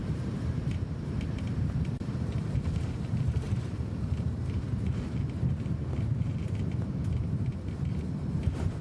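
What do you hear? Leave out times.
Cabin noise inside an Embraer E145 regional jet during takeoff and climb: a steady, heavy rumble from its rear-mounted Rolls-Royce AE 3007 turbofans and the rush of air past the fuselage.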